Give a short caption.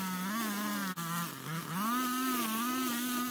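Gas string trimmer engine running while cutting tall, thick grass, its pitch rising and falling continually as the throttle is worked and the line bogs in the growth.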